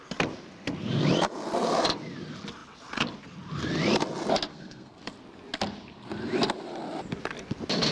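Skateboard riding on asphalt and a wooden ramp: polyurethane wheels rolling in swells of noise, trucks scraping along the ramp edge, and several sharp clacks of the board hitting and landing.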